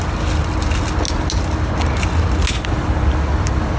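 A just-opened aluminium drinks can being handled, giving three sharp light clicks, about a second in, again shortly after, and near three seconds, over a steady low background rumble.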